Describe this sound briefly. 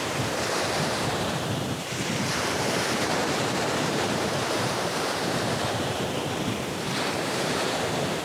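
Surf breaking on a sandy beach.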